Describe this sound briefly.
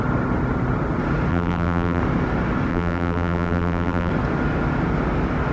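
Steady outdoor drone of idling vehicles and city background, with a constant low hum and a steady higher tone.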